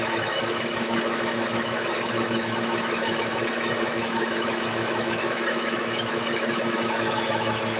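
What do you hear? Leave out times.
Wood lathe running with a steady motor hum while a hand-held turning chisel cuts the spinning gamari-wood stair post, giving a scraping hiss with short sharper scratches here and there as the tool bites.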